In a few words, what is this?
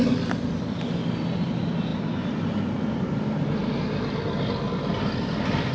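traffic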